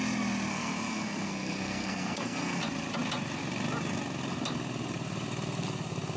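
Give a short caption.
Engines of tracked side-by-side UTVs running and revving under load as they pull a skid house onto a trailer, their pitch rising and falling.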